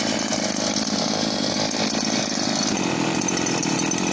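Gladiador PRO two-stroke brushcutter engine running steadily at working speed. About three seconds in, its note steps abruptly higher.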